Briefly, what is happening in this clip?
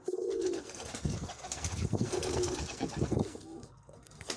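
Domestic pigeons cooing, first in a quick run of short rising-and-falling coos and later in slower, separate coos.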